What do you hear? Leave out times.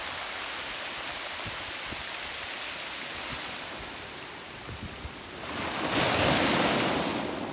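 Small sea waves breaking on a pebble beach and washing up and back over the rounded stones, with the slow suck and clatter of the backwash.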